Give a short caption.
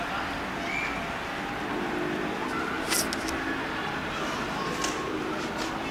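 Open-air football pitch ambience.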